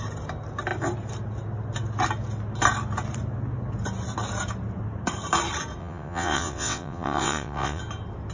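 Metal coal shovel scraping hot coals and ash off the cast-iron lid of a Dutch oven in a run of short scrapes and clinks, which thin out and stop about seven and a half seconds in.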